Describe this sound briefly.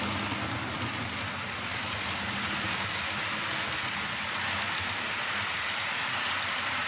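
OO-gauge model train running along the layout's track: a steady rumble and hiss of wheels and motor that starts abruptly and holds even.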